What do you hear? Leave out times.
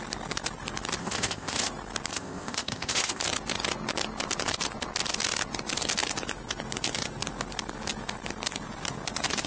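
Steady drone of an aircraft's engine in flight, with a low hum under it and frequent crackling bumps from wind buffeting the microphone.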